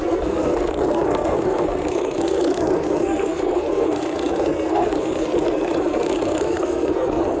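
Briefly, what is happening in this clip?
Steady rush of wind and road noise from a moving motorcycle.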